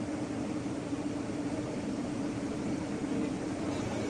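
Ship's engine-room machinery running steadily: a continuous loud drone with a steady low hum and no breaks or alarm tones.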